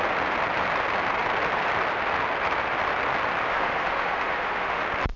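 Large tennis crowd applauding, a dense steady clatter, which cuts off abruptly with a click near the end, leaving only faint hiss.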